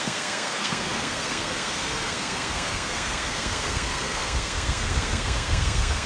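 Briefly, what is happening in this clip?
Steady rush of flowing water.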